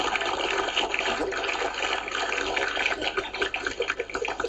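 Studio audience applauding, the clapping slowly thinning out toward the end.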